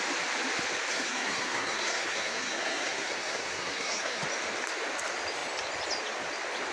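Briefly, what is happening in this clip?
Steady rush of a small stream flowing over rocks.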